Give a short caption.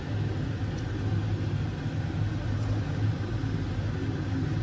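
A steady low machine hum with a light rushing noise over it, unchanging throughout.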